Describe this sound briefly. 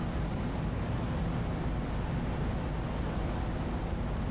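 Car ferry's engines running with a steady low rumble and hiss as the ship manoeuvres alongside the quay to berth.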